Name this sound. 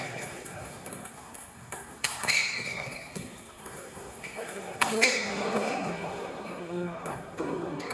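table tennis ball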